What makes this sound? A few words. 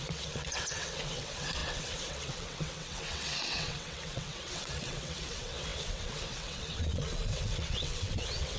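outdoor ambience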